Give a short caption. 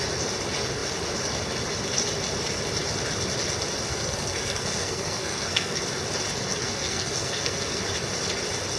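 Heavy tropical rain falling in a steady downpour, an even rushing hiss with a few sharper taps here and there.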